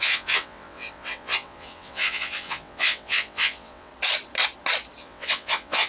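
A small handheld block rubbed against a die-cut paper piece in a quick series of short, scratchy strokes, with brief pauses between runs.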